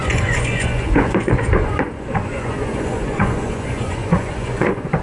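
Aerial fireworks bursting: a string of irregular sharp bangs and pops, with a cluster of the loudest about a second in and more scattered through the rest.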